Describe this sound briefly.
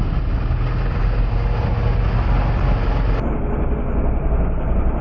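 Quad bike (ATV) engine running under load as it climbs a sand slope.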